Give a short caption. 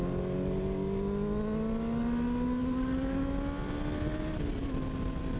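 Kawasaki Ninja ZX-10R's inline-four engine under way.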